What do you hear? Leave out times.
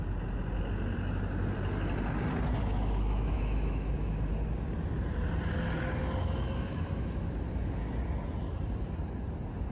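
Road traffic: cars, taxis and trucks driving past one after another, the engine and tyre noise swelling each time a vehicle passes close.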